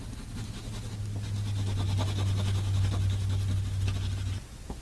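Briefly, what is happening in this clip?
Pencil scratching on paper as a sketch is drawn and shaded.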